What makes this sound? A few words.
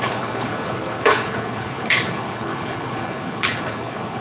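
wok spatula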